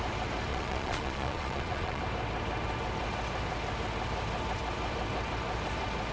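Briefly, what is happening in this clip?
A heavy engine running steadily at idle.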